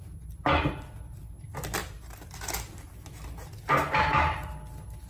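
Tarot cards being handled and shuffled: several short papery slaps and riffles, the loudest cluster about four seconds in.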